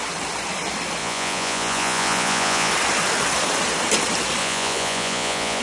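Small creek running high and fast, its water rushing and churning over rocks in a steady roar of white water. One brief click a little past three and a half seconds in.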